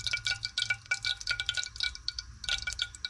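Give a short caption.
Hot cooking oil crackling and spitting in a stainless-steel pot, over a faint steady high ringing tone.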